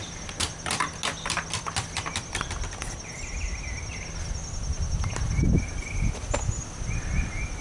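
A shaken plastic soda bottle smacks onto an asphalt driveway, then bounces and clatters in a quick string of knocks for about three seconds before coming to rest without bursting.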